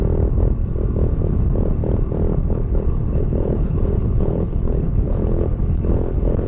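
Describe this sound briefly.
Honda CRF70 pit bike's small single-cylinder four-stroke engine running as the bike is ridden over a dirt road, with some rattling clatter.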